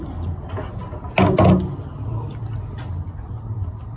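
Two sharp knocks in quick succession, about a fifth of a second apart, about one and a half seconds in, over a low steady room background.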